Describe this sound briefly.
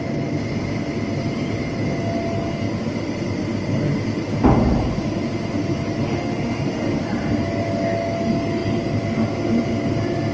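Steady machinery hum with a faint, even whine, broken by two sharp knocks.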